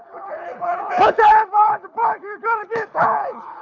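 A man crying out as he is shocked with a Taser: a loud yell about half a second in, then a quick run of short, strained cries, several a second.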